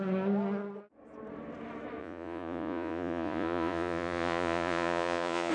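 Rally car engine at high revs. After a sudden cut about a second in, a car approaches, its engine note and tyre hiss growing steadily louder until it passes close near the end, the pitch dropping as it goes by.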